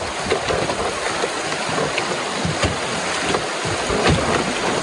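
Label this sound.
wind and water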